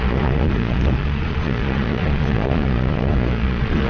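Wind buffeting the microphone while riding an e-bike at speed: a steady, low, rumbling rush.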